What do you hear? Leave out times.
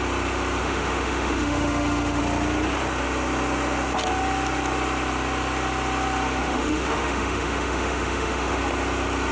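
Small gas engine of a homemade hydraulic log splitter running steadily, its note shifting as it takes load with each stroke of the ram.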